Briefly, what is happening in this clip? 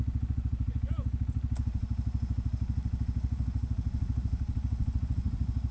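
ATV engine idling close by, a steady low, rapid pulsing.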